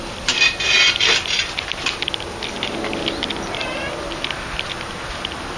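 A cat scrabbling on an umbrella: a burst of rustling, scraping clicks about half a second in, then a few scattered clicks, and a brief high chirp about three and a half seconds in.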